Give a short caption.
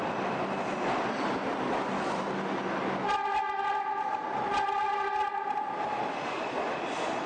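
R142 subway train running out of the station, with loud, continuous wheel and motor noise.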